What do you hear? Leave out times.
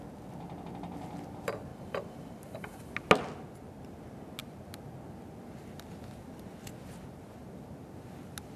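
Scattered light plastic clicks and knocks.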